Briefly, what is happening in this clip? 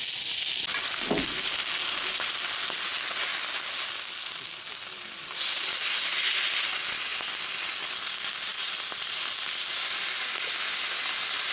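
Food sizzling and frying in hot fat on a grill, a steady hiss with scattered small pops and crackles.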